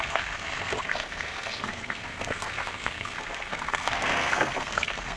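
Water splashing and lapping as a crowd of milkfish (bangus) churns at the surface of a pond: a steady patter of small splashes.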